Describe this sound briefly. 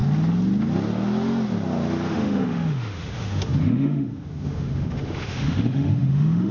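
Lifted pickup trucks driving hard through mud, their engines revving up and down again and again. Tyres churn and mud sprays in places.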